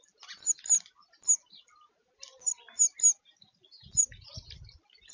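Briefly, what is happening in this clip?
Small wild finches calling with many short, very high-pitched chirps, often in quick pairs or runs, on and off throughout.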